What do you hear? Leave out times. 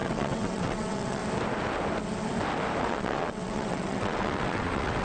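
DJI Phantom 2 quadcopter's motors and propellers whirring, mixed with wind rushing over the on-board GoPro's microphone.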